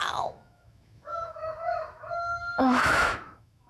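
A woman's breathy vocal sounds: a short falling sigh at the start, a held moaning tone in the middle, then a loud breathy sigh about three seconds in.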